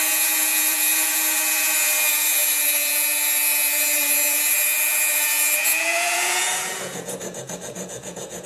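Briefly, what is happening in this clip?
Scattered light clicks and taps of a metal buckle being handled.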